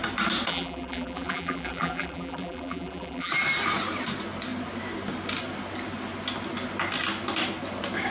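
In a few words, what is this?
electric screwdriver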